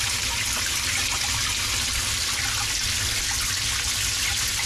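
Water running steadily into the chamber of a DIY polypropylene sieve pre-filter as it fills from the bottom, an even splashing hiss with a low rumble underneath.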